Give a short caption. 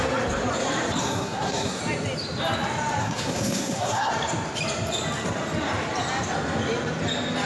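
Players and spectators calling out and chattering in a large hall during a futsal game, with thuds of the ball being kicked and bouncing on the court floor.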